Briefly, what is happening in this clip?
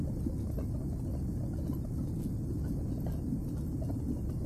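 Steady low rumble of cabin noise inside a Boeing 767 climbing after takeoff: engine and airflow noise heard at a window seat.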